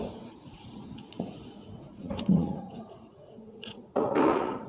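Chalkboard duster wiping across a chalkboard in several separate rubbing strokes, erasing it, with a louder stroke a little after four seconds.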